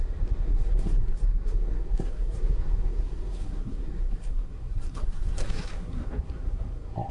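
ČKD Tatra T6A5 tram running over the rails, heard from the driver's cab: a steady deep rumble with scattered clicks, and a traction-motor whine falling in pitch over the first few seconds as the tram slows. A short burst of hiss comes a little past the middle, and a brief beep near the end.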